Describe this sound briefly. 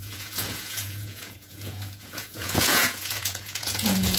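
Plastic parcel wrapping crinkling and rustling as it is cut, peeled and handled, in irregular bursts.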